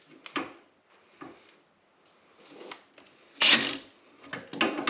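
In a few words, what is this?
impact wrench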